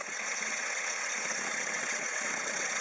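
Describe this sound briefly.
Arksen 1500 W electric demolition hammer running steadily with its bit driven into a concrete slab, the bit wedged and being worked back out.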